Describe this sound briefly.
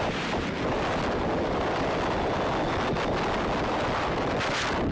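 Heavy wind rush buffeting the microphone of a phone carried on a sport motorcycle at speed, loud and distorted, with the motorcycles' engine and road noise mixed in.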